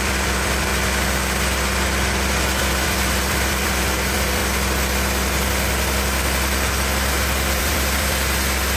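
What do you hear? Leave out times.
A large log band saw running steadily as its blade rips through a big trembesi log, with a deep, even hum under a dense hiss of cutting.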